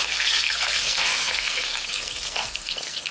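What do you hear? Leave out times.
Boiled eggs sizzling as they fry in hot mustard oil in a metal pot, with a metal spoon clicking and scraping against the pot as they are turned.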